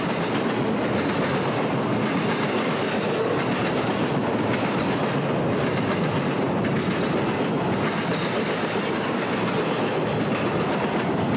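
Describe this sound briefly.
Norfolk Southern intermodal freight train's trailer-on-flatcar cars passing close by, loud, steel wheels clattering over the rail joints.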